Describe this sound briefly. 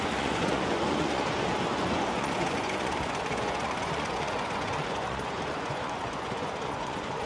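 Steady running noise of a ride-on miniature railway train, its wheels rolling on the raised track's rails, heard from aboard the passenger car.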